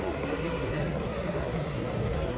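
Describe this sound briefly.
RC model truck's sound module playing a deep diesel-engine rumble through its small speaker as the truck drives slowly, over hall background noise.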